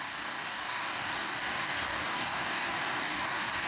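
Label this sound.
tractor engine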